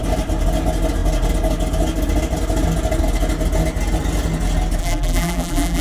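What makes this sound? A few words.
car engine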